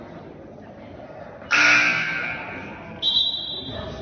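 Gym scoreboard horn sounding once, loud, about two seconds in and fading over a second or so, the signal that ends a timeout; a referee's whistle blows briefly near the end.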